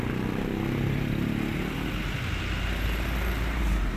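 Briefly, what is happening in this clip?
Vehicle engines running in the street.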